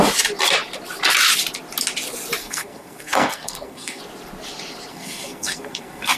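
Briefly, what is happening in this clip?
Glossy Panini Prizm trading cards handled and flipped through one at a time.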